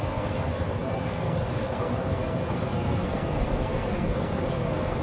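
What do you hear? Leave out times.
Electric train running at a station.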